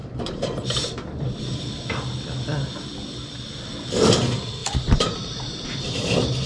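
Campy Gear 2-in-1 portable propane heater-stove fed from a 1-lb propane cylinder: a run of clicks as the valve and knob are worked, then a steady gas hiss from the burner that comes in about a second in. A couple of knocks about four seconds in.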